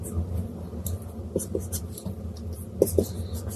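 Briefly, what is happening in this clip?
Stylus of a Huion Kamvas Pro 19 pen display making scratchy strokes across the screen while inking a drawing, in quick, irregular runs; a low steady hum underneath.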